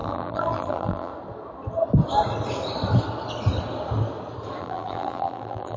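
Basketball bounced on a hardwood gym floor: a few dull thumps, the loudest about one and a half seconds in, over faint voices and the noise of a large gym.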